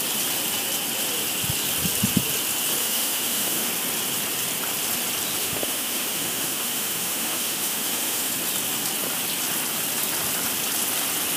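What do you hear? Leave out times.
Water spraying from a hose onto a wet concrete path, a steady hiss like rain on pavement.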